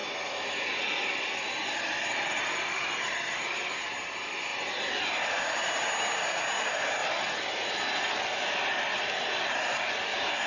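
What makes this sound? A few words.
vacuum cleaner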